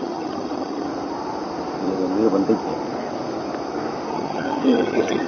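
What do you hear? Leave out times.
Steady, high-pitched drone of insects.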